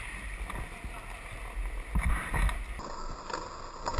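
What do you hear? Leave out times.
Hockey play on a plastic sport-court rink: a steady rushing noise with scattered sharp clacks of sticks hitting the ball or puck and each other, and a few louder thuds.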